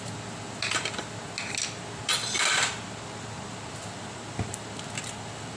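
Yellow plastic screw lid being twisted off a jar of peanut butter and handled: a few sharp clicks and scraping rattles in the first three seconds, then a soft thump a little after four seconds. A window air conditioner hums steadily underneath.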